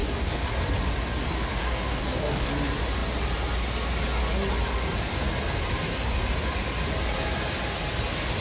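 Indoor shopping mall ambience: a steady low rumble and hiss with faint, distant voices of shoppers.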